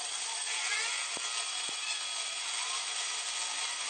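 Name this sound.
metal lathe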